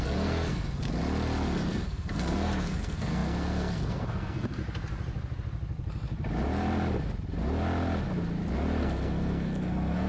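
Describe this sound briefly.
Four-wheeler (ATV) engine running, its pitch rising and falling over and over as the throttle is pulsed to crawl over rocks in a creek bed.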